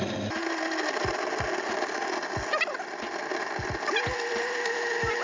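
Bravomix professional blender, inside its closed sound-dampening enclosure, running its 30-second program and crushing ice: a steady whir that starts about half a second in, with irregular low knocks from the ice, stepping up in pitch about four seconds in.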